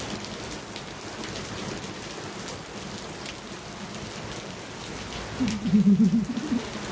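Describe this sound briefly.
Steady rain falling.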